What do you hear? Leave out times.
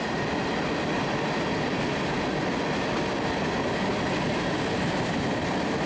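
Freight train of covered hopper cars rolling past at steady speed: a continuous noise of steel wheels on the rails.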